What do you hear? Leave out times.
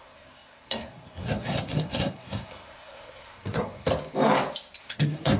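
Metallic clicks, clacks and rattles of a 1930s Remington-built Remie Scout portable typewriter being taken apart by hand: keys and typebars jostled, screws worked with a screwdriver, parts handled.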